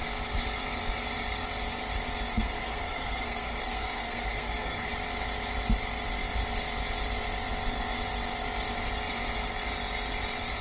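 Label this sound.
air compressor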